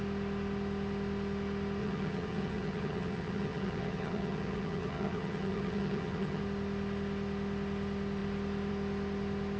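John Deere skid steer's diesel engine running steadily with an even hum, left running while its control wiring is tested.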